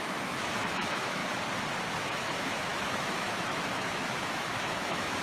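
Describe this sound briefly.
Fast, choppy river water rushing, a steady, even hiss.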